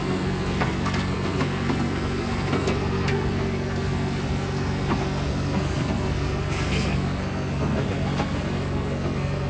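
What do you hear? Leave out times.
Tracked hydraulic excavator's diesel engine running steadily as the bucket digs through demolition rubble, with scattered knocks and clatter of broken bricks and concrete.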